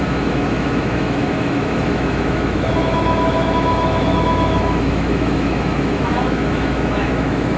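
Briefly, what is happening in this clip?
Kitchen knife slicing heirloom tomatoes and knocking on the cutting board.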